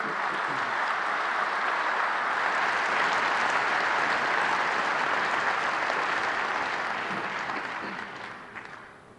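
Large theatre audience applauding steadily, the clapping dying away near the end.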